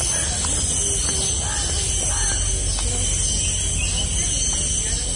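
Steady high-pitched drone of insects, several even tones held without a break, with faint voices in the background.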